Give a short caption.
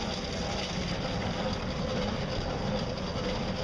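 Small solar and pedal-powered boat underway on choppy water: a steady rush of water and wind, with a faint steady hum under it.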